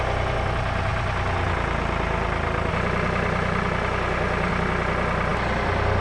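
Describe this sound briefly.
Tractor engine running while it carries a load of lumber on its loader forks, its speed changing a few times.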